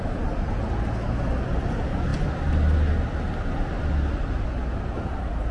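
City street ambience: a steady low traffic rumble that swells for a second or so about halfway through, as from a passing vehicle.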